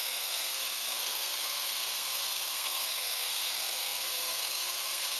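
Parrot AR.Drone quadcopter hovering, its four electric motors and propellers giving a steady, high-pitched whir with a hiss.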